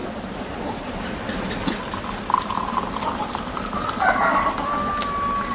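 Tea being poured from a kettle spout into a ceramic cup, starting about two and a half seconds in and stopping near the end. Under it, the small snaps and pops of a wood fire crackling.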